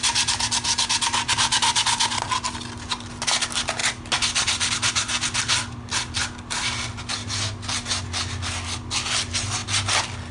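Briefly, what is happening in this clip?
Hand-sanding the cut edges of 3-inch ABS plastic pipe with 100-grit sandpaper: fast back-and-forth rasping strokes.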